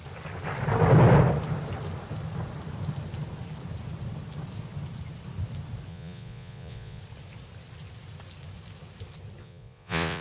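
Thunderstorm: steady rain, with a long roll of thunder swelling to its loudest about a second in, and a sudden sharp thunderclap near the end that dies away.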